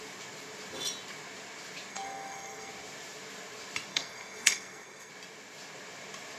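Knife blade clinking against a plate while a slice of sponge cake is cut: a few sharp clinks, the loudest about halfway through, over a steady background hum.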